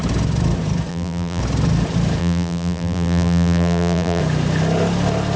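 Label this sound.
car engine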